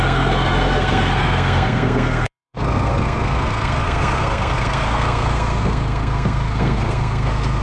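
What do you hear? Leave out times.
Farm tractor's engine running steadily under a driver at the wheel, with a low, even drone.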